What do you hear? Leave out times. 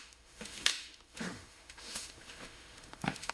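About ten sharp, irregular knocks and clicks from a Chromcraft dinette chair with a swivel-tilt base being handled, turned upright, set on the floor and sat on.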